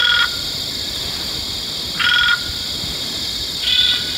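Frog calling at night: three short, buzzy pulsed calls about two seconds apart, over a faint, steady high-pitched hum of insects.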